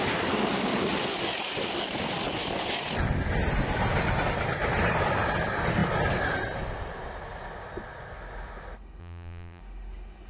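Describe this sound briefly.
Freight wagons rolling past close by with a loud rushing rumble that fades away.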